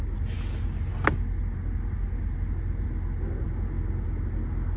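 Steady low rumble of a car heard from inside the cabin as it drives, with a single sharp click about a second in.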